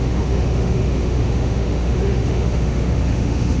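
Shuttle bus engine rumbling steadily, heard from inside the passenger cabin.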